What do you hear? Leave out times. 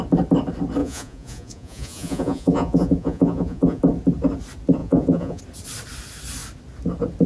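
Glass dip pen scratching and tapping on paper as a line of handwriting is written, in several runs of quick short strokes with brief pauses between them.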